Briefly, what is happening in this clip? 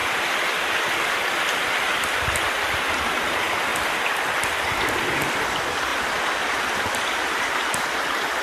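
Shallow, fast river water rushing and splashing over rounded cobbles and rocks in a steady rush.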